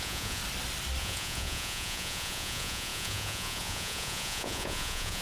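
Thick cubes of hanwoo beef sizzling steadily on an electric grill pan, a constant frying hiss, with a faint light click near the end.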